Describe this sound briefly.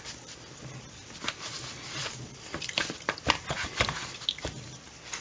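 Irregular clicks, taps and light knocks of Stihl 025 chainsaw parts being handled on a bench.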